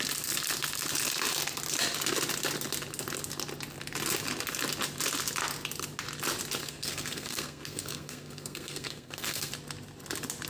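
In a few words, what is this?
plastic wrapper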